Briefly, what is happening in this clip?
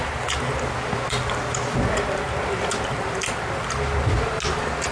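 A person chewing food close to the microphone, with scattered short sharp clicks and crunches.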